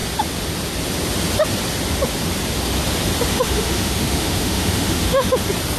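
Steady rushing hiss of water still running behind the ice of a frozen waterfall. Several short, faint pitched calls rise above it every second or two.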